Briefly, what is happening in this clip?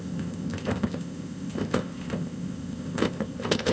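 Power tools and metal parts knocking and clinking in a steel tool cart drawer as they are handled, several separate clunks, over a steady low hum.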